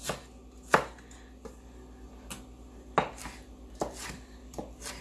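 Kitchen knife chopping strawberries on a bamboo cutting board: about nine sharp knocks of the blade on the wood at an uneven pace, over a steady low hum.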